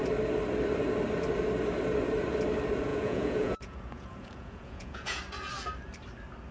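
Steady roar of a high-flame gas burner under a wok heating cooking oil to near smoking, with a hum running through it; it cuts off suddenly about three and a half seconds in. After that it is much quieter, with a brief metal scrape about five seconds in.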